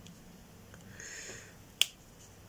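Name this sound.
tweezers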